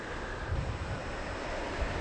Granvilliers, France - Eoliennes
Wind Machine in the Fields
Binaural recording with Zoom H6
20 August 2015, 15:38